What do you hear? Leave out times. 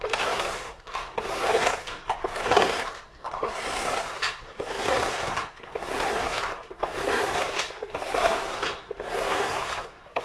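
Yellow plastic reel of a long wander test lead being turned by hand as the lead runs on or off it.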